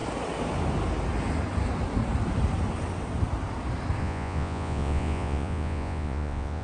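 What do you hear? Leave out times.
Street traffic noise with a steady low rumble and wind buffeting the microphone.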